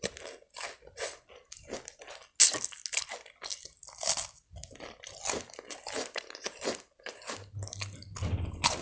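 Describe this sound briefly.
Close-up crunching and chewing of crisp, cream-filled sandwich biscuits.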